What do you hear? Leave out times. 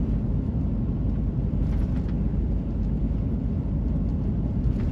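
Steady low rumble of a vehicle cruising at highway speed: road and wind noise heard from inside the cab.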